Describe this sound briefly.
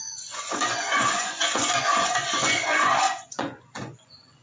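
A metal spoon knocking against an aluminium pressure-cooker pot a couple of times.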